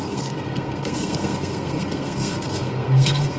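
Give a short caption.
Scattered light clicks and taps of a precision screwdriver, tweezers and phone parts being handled and set down during an iPhone screen replacement.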